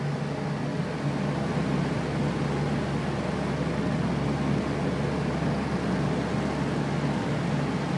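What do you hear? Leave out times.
Electric fan running steadily.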